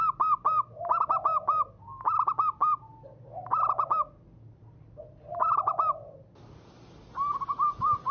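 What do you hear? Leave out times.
Zebra dove (perkutut) calling with its typical phrases of quick, rapidly repeated cooing notes. Several short phrases come first.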